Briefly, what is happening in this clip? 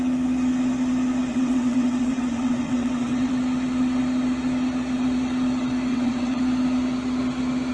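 Sumitomo HA60C crawler asphalt paver's diesel engine running with a steady hum, growing gradually louder as the paver creeps off the self-loader truck on its tracks.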